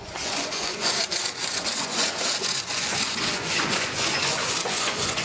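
Rough, continuous scraping of wood over plaster, with many small gritty clicks, starting abruptly just after the start: a wooden profile template dragged along a fresh plaster moulding.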